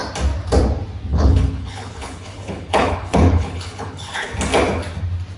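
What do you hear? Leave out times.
A cat on the other side of a closed door pushing and pawing at it to get out, the door knocking and rattling in its frame in about seven irregular bursts.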